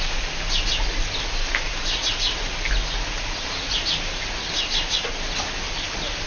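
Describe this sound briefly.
Light rain falling steadily.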